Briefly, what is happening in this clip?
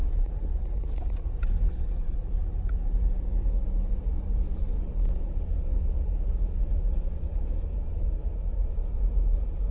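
Mercedes G550 driving slowly over a snowy dirt track, heard from inside the cabin: a steady low rumble of the V8 engine and tyres.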